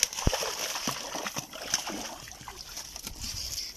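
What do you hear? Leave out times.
Water sloshing and splashing in a muddy hole as a bamboo stick works in it, with rustling and scattered clicks.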